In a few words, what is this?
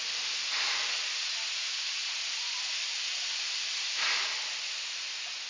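steam locomotive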